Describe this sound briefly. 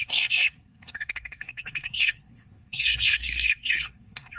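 Budgerigar chicks chirping in the nest.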